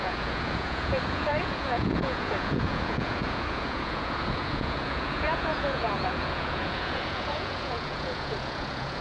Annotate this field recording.
Passing cars and small car crash.